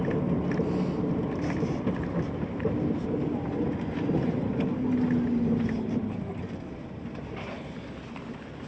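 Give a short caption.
Bus engine and road noise heard from inside the moving bus: a steady low drone whose note drifts slightly up and down.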